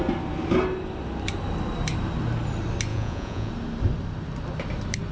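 Enamelled steel paella pan set down on a ring gas burner with a clunk and brief ring about half a second in. Then a long utility lighter's igniter clicks several times at irregular intervals as it lights the burner, over a steady low rumble.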